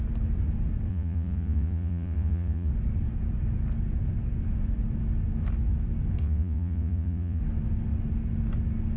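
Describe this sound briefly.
Cabin noise of a Korean Air Airbus A380 during takeoff and climb: a steady, loud low rumble of jet engines and airflow heard from inside the economy cabin.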